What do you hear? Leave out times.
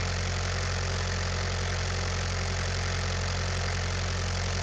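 Skid steer's engine idling steadily, an even, unchanging hum.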